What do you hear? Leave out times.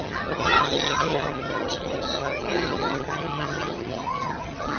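Spectators' chatter: many voices talking over one another at once, with no single voice standing out, at a steady level throughout.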